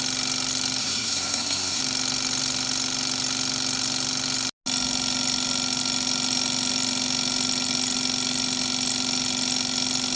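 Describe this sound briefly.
Small model alpha-type Stirling engine running steadily, its flywheel and connecting rods spinning with an even mechanical whir.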